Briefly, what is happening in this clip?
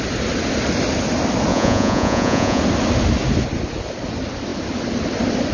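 Sea waves breaking and washing up a sandy beach.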